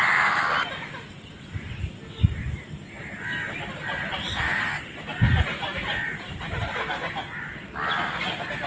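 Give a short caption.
House crows cawing.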